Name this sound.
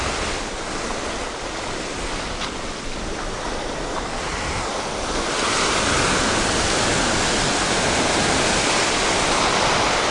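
ocean waves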